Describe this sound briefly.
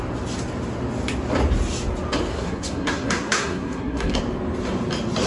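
Scattered soft clicks and knocks of a door being handled as someone walks through it, over a low steady room hiss.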